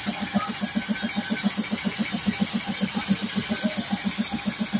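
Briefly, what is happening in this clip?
Piston air compressor running with a rapid, steady chugging, under the steady high hiss of compressed air from a gravity-feed spray gun spraying car paint.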